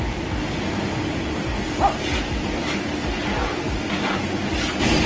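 Electric pet hair clipper running steadily as it trims a poodle's coat, with one brief squeak about two seconds in.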